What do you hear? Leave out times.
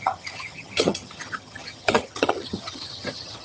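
A person eating: irregular crunches, chewing and mouth clicks, close to the microphone. A faint steady insect drone runs underneath.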